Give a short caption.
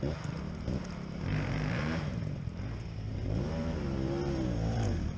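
Dirt bike engines revving up and down again and again as riders struggle up a steep, rough hillside, over a steady low engine drone.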